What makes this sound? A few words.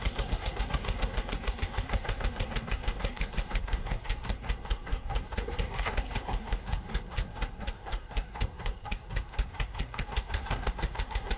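engine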